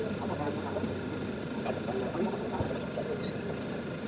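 Indistinct voices of several people talking nearby, over a steady low background hum.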